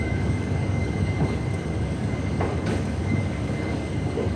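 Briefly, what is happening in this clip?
Passenger train coaches running on rails.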